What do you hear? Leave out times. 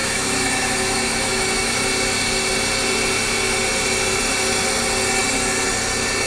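Mazak VTC-300C vertical machining center with its spindle running: a steady machine whir with several held tones over an even hiss.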